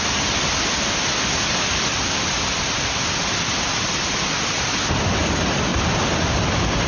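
Steady rushing hiss of a waterfall. About five seconds in the sound shifts, with more low rumble underneath.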